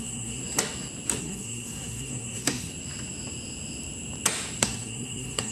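About six sharp clicks and knocks of plastic and metal parts being handled on an opened LED TV's chassis, the loudest about four seconds in, over a steady high-pitched background whine.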